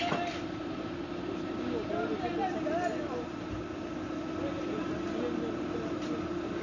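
Fire engine's motor running with a steady drone, with distant voices calling faintly over it.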